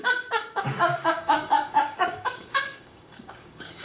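Hearty laughter in rapid high-pitched pulses, about five a second, tailing off about three seconds in.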